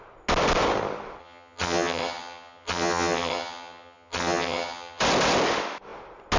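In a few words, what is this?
pistol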